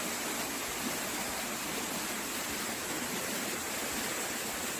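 Steady, loud rush of a waterfall, heard from its top edge as the water pours over a rock lip and drops about 40 feet into a pool.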